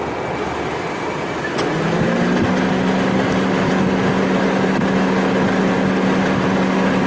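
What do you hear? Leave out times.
Container crane hoist machinery running.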